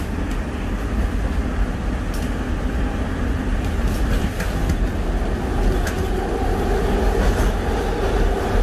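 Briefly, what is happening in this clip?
SEPTA Market–Frankford Line El train running along elevated track, heard from inside the car as a steady, heavy rumble of wheels on rails.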